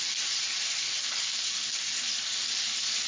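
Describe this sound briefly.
Sliced pork belly frying in butter in a non-stick pan, a steady sizzle with occasional sharp clicks.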